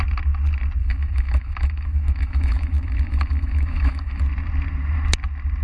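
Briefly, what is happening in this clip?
Wind rumbling on the microphone of a bicycle-mounted camera, with a stream of small rattles and clicks as the bike rolls over a rough grass and dirt track.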